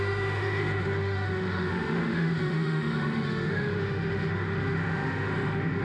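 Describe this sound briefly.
Stock-car race engine heard from inside the cockpit at full race pace, its pitch climbing as it accelerates down each straight and dropping back as the driver lifts for the turns, over and over, lap after lap.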